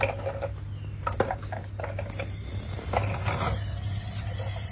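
Light scattered clicks and taps, then, about halfway in, a steady hiss of water starting to run from a tap.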